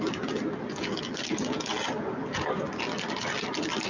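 Clear plastic bags and foil-wrapped card packs being handled, making faint irregular crinkling and clicking, with a couple of sharper crackles about two and two and a half seconds in.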